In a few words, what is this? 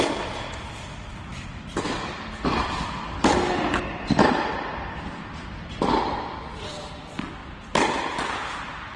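tennis ball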